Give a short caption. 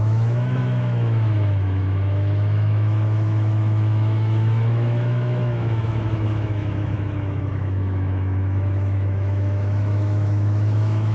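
Snowmobile engine running under the rider, its pitch holding steady between several brief rises and dips as the throttle is eased off and opened again.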